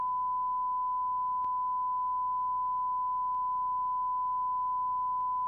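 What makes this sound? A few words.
test tone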